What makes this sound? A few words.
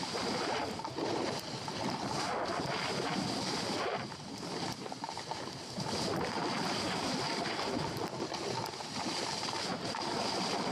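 skis on snow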